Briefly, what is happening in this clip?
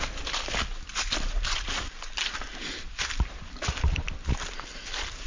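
A hiker's footsteps on a forest path covered in leaf litter and low plants, an irregular run of short crunching steps.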